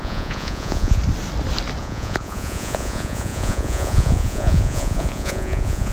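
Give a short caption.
Wind buffeting the microphone in a low, uneven rumble.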